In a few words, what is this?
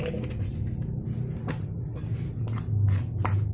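slime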